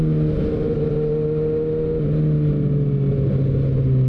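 Kawasaki Ninja ZX-6R's inline-four engine running through an SC Project exhaust under way, holding a fairly steady engine speed that eases down a little in the second half.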